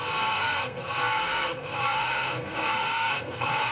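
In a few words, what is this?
bench grinder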